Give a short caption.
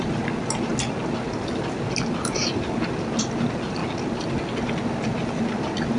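A person chewing with scattered small wet mouth clicks, while eating bread and noodles, over a steady low hum.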